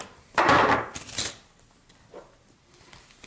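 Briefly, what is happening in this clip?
Knocks and clatter of objects handled on a tabletop: a clear plastic nail-tip display wheel set down, with a few separate bumps and rustles.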